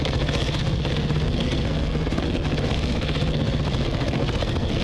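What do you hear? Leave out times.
Dirt bike engine running steadily under throttle, heard loud and close from the rider's helmet.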